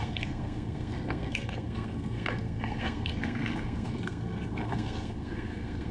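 Eating sounds: chewing, with scattered small clicks and taps of a metal fork in a foil pan of chicken Alfredo pasta, one sharper click about two and a half seconds in, over a low steady hum.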